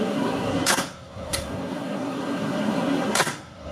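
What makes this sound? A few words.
revolver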